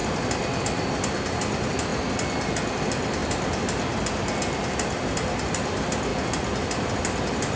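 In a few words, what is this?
keyboard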